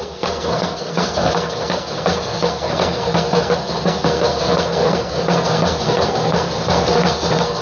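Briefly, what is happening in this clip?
Hand-held drum beating a steady, fast dance rhythm for a Mexican folk danza, with the clatter of the dancers' sticks and footwork mixed in.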